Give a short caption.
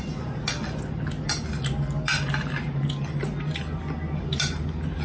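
Metal cutlery scraping and clinking against a ceramic plate.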